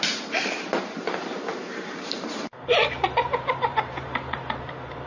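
A woman laughing in a quick run of short, rhythmic bursts. It follows an abrupt cut from a stretch of soft, breathy hissing sounds.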